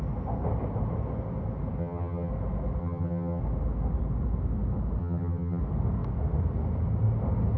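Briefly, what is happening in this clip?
Hokuriku Shinkansen train running, heard from inside the passenger cabin: a steady low rumble with faint high tones that come and go.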